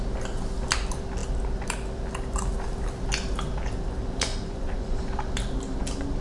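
Close-miked chewing of a soft bite of flour tortilla with guacamole: irregular mouth clicks and smacks, a few sharper ones standing out.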